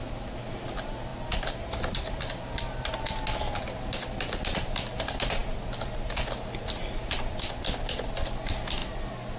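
Computer keyboard keystrokes typing a short phrase of text, an irregular run of about two dozen clicks that begins about one and a half seconds in, over a steady low background hum.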